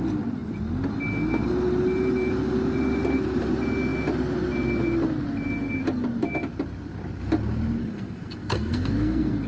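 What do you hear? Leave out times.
Hidromek 102B Supra backhoe loader's diesel engine revving up and dropping back again and again under the load of pushing through mud. Its reversing alarm beeps in three spells.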